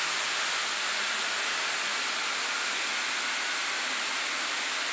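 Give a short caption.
Grain-cleaning machine running with dry beans draining through its hopper and pouring down its metal chute: a loud, steady rushing hiss that starts abruptly.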